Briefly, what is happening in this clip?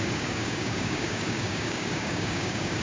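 Steady rushing outdoor background noise, even throughout with no distinct events.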